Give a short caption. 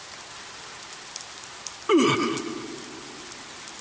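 Steady rain hiss with scattered drip ticks.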